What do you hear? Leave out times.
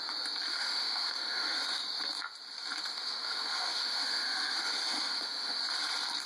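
Footsteps crunching and crackling through dry fallen leaves and forest-floor brush, with brief pauses.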